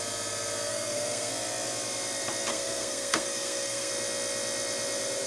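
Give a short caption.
Cylinder shaving machine running, its knife biting into a spinning blank recording cylinder and shaving off the rough cast surface. A steady whine that drifts slowly in pitch.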